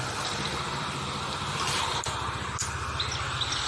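Steady low mechanical hum of a biofloc tank's aeration air blower running continuously, with a few faint bird chirps and two small clicks in the second half.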